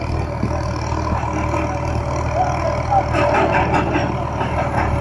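Farm tractor engine running steadily as it tows a trailer full of people, with their voices over it growing louder about three seconds in.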